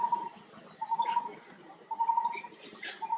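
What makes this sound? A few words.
bird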